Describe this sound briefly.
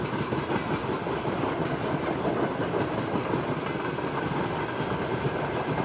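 Freight train of open gondola wagons rolling past: a steady loud rumble of steel wheels on rail, with rapid clickety-clack of wheels over rail joints.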